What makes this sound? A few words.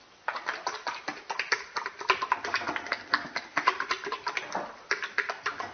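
horse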